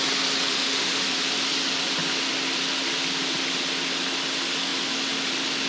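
Chicken wings deep-frying in hot oil: a steady sizzle, with a steady low hum underneath.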